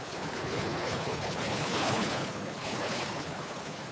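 Rough open sea: waves surging and breaking under strong wind, swelling to its loudest a little past the middle.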